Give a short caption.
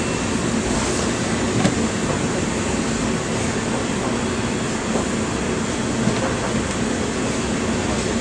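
Steady whooshing of kitchen fans and ventilation, an even noise without a rhythm.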